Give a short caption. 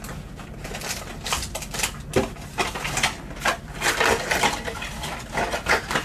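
Cardboard hobby boxes being handled on a table: slid off a stack, shuffled and set down.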